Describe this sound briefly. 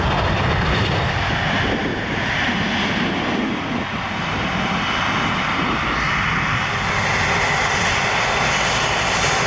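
Jet airliners' engines as planes land and roll down the runway: a continuous rumble that swells as each aircraft passes.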